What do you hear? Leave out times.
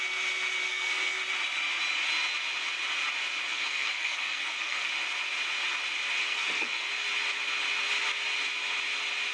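Shop-Vac wet/dry vacuum running steadily with a high whine, drawing vacuum through a homemade vacuform platen.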